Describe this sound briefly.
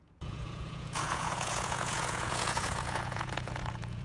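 A car tyre rolling over objects on asphalt.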